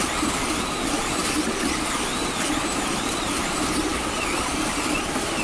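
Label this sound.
3D printer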